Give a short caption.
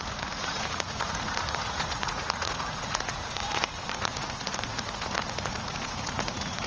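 Steady rain falling: a constant hiss dotted with many small drop ticks.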